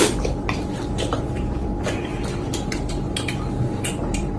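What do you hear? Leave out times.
A man slurping yellow noodles with chopsticks from a bowl held to his mouth.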